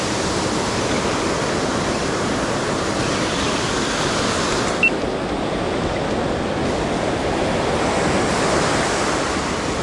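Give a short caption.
Ocean surf breaking and foaming up a sandy beach, a steady loud rush of noise with wind on the microphone.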